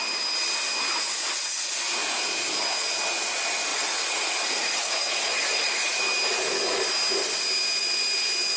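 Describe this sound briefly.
Electric pressure washer running with a steady high motor whine and hiss.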